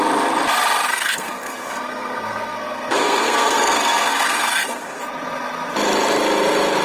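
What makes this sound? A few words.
power tools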